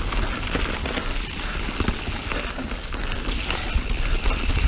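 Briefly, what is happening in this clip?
Mountain bike riding down dirt singletrack: a steady clatter of the tyres over dirt and rocks, with the chain and frame rattling over bumps, over a low rumble.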